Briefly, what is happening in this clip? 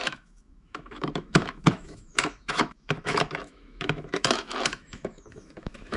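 A screwdriver working the plastic hinge pins out of a Smart Fortwo 451 glovebox lid: rapid runs of hard plastic clicks, knocks and rattles, coming in clusters and ending a little before the close.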